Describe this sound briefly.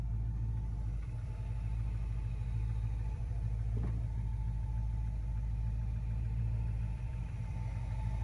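Custom 1956 Ford F100 pickup's engine idling steadily, heard close up at the open engine bay.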